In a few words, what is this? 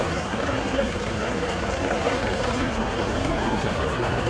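crowd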